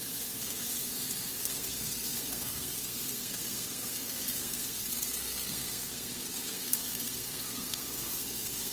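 Sliced green bell peppers and onions sizzling steadily as they sauté in a skillet, with a faint tick or two near the end.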